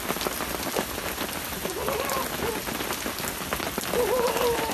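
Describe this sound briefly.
Steady rain falling.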